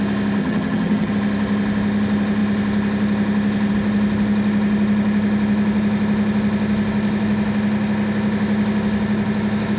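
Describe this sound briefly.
Mercedes-Benz Citaro Facelift city bus engine idling at a standstill with a steady low hum.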